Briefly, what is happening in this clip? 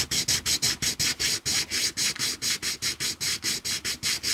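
Plastic model car grille rubbed back and forth on 180-grit sandpaper backed by an MDF board.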